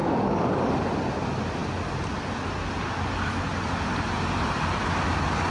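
Steady low rumble and rushing noise of a vehicle. It eases off over the first couple of seconds, then slowly builds again toward the end.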